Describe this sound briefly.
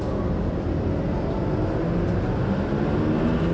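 Steady city street traffic.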